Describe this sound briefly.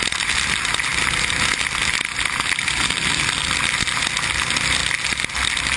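Steady rush of wind and road spray on a motorcycle-mounted camera riding a highway in heavy rain, with a dense ticking of raindrops hitting the camera and the motorcycle's engine running underneath.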